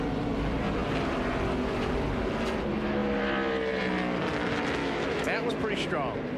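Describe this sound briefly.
NASCAR Cup stock cars' V8 engines at race pace as a pack of cars runs through the corners. Their engine notes glide up and down as the cars brake and accelerate.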